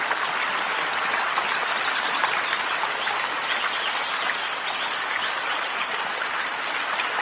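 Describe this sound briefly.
Steady rushing of a flowing stream.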